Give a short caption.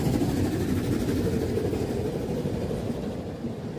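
Steam whistle of a narrow-gauge steam locomotive.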